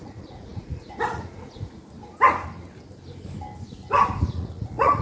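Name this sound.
dog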